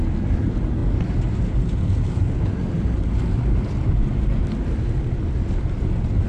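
Wind rushing over a GoPro's microphone on a moving bicycle: a steady low rumble.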